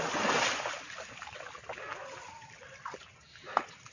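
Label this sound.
water splashing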